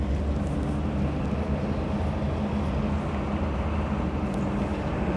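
Steady low engine and road noise of the vehicle being driven, an even hum with no sudden events.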